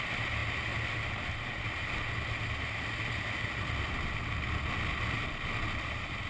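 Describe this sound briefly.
Nissan 370Z's V6 running at speed on a soaked track, with the hiss of its tyres throwing up water spray and wind buffeting a microphone mounted on the outside of the car.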